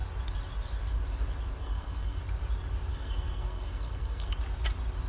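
Fabric scissors cutting through stretchy knit fabric on a table, with a couple of sharper snips near the end, over a steady low rumble.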